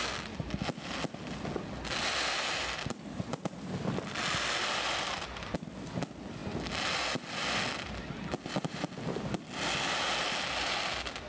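Aerial firework shells bursting: many sharp bangs in quick succession, with a loud hissing stretch of about a second every two to three seconds.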